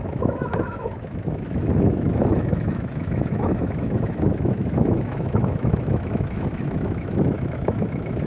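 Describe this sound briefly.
A car moving slowly over a rough dirt track, heard from inside the cabin, with wind buffeting the microphone in irregular gusts.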